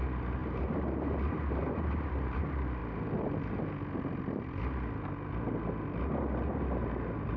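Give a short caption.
Snowmobile engine running while riding through deep powder.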